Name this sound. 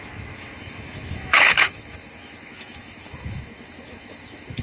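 clatter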